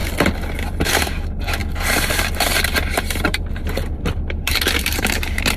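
Cardboard ice cream box being opened and a plastic-wrapped ice cream bar pulled out: irregular rustling, scraping and crinkling, with a sharp snap about half a second in.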